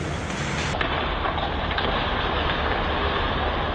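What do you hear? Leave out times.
Ice hockey rink sound: a steady hum and rumble with skating noise and distant players' voices.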